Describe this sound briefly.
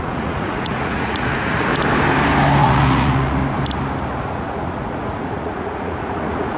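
Cars passing on the road over steady traffic noise, three slow swells as they go by.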